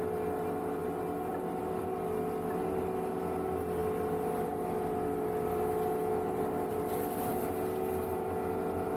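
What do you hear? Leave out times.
Energreen ILF S1500 self-propelled boom mower running steadily with a strong whine from its engine and hydraulics, while its boom-mounted flail head cuts dry reeds and brush.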